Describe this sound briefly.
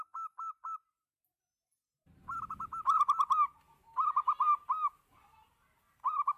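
Zebra dove (local perkutut) cooing: several phrases of fast, staccato cooing notes at about one pitch, separated by short pauses, some trailing off into a lower note.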